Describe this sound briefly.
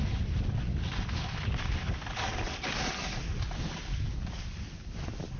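Wind buffeting a GoPro's microphone during a ski descent, a heavy low rumble, with skis hissing and scraping over snow that swells and fades with the turns.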